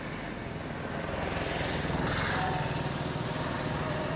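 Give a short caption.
Road traffic passing close by: motor vehicle engines and tyres swelling and fading.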